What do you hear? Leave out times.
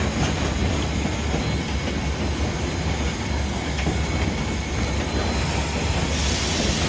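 Steady running noise inside the cab of Southern Railway 4501, a 2-8-2 Mikado steam locomotive under way.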